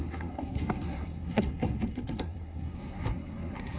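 Twin Mercury Verado 300 V8 outboards idling as a steady low hum. Over it come a run of sharp knocks and splashing as water pours off a landing net swung over the boat, loudest in the middle.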